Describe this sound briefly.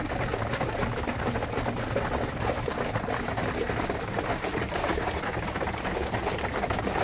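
A flock of domestic pigeons cooing, over a constant patter of fine clicks from the birds pecking seed out of plastic feeding bowls.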